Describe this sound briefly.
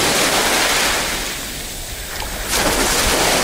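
Sea waves washing on a shore: a surge of surf hiss that draws back.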